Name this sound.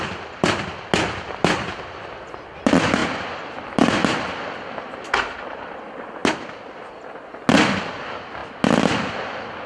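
fireworks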